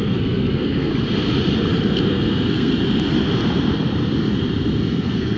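Wind buffeting the camera microphone over breaking surf: a steady, low noise.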